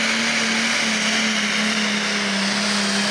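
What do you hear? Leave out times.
International pro stock pulling tractor's turbocharged diesel engine running flat out at high, steady revs while dragging the weight-transfer sled.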